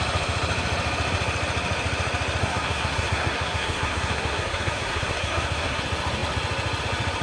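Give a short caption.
Honda PCX 125 scooter's single-cylinder four-stroke engine idling steadily.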